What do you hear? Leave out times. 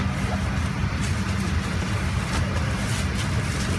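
Steady low cabin hum inside a Boeing 737-800 airliner, with a few faint clicks over it.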